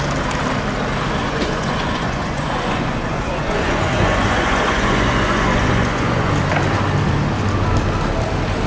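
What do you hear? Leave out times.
Steady street traffic: cars and vans driving past at low speed.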